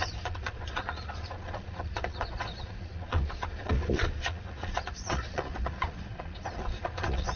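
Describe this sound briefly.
Scattered light clicks and knocks of hands working around a Jeep Grand Cherokee's HVAC box and hand-starting its 10 mm retaining bolts.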